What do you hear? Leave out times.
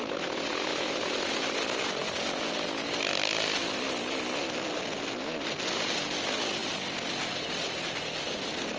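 Motocross dirt bike engine revving up and down as the rider accelerates, shifts and backs off, its pitch rising and falling over and over, heard from a helmet-mounted camera.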